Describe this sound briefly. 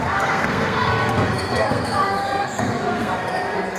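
Basketball game sounds on a hardwood gym court: the ball bouncing on the floor amid indistinct voices, all echoing in the large hall.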